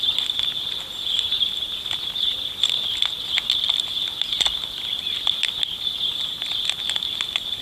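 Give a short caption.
Steady high-pitched insect chirring.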